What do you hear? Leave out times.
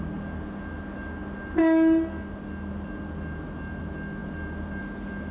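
Diesel locomotive horn sounding as a train approaches.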